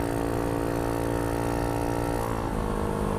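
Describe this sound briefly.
GY6 scooter engine with an open exhaust pulling under acceleration while riding, its note climbing slowly.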